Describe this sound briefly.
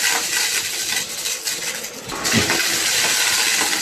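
Dyson V11 cordless stick vacuum running over carpet, sucking up broken dry pasta, the hard pieces rattling and clinking as they are drawn up into the machine.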